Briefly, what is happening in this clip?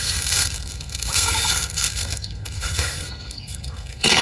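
Knife chopping taro stalks on a wooden cutting board.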